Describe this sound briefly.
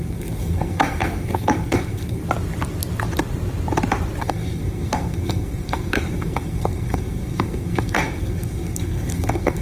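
A dog gnawing a water buffalo horn chew.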